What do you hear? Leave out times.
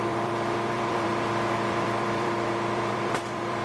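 Circular sawmill running steadily, its large blade spinning free with no board in the cut, over the steady hum of the engine that drives it, with several held tones.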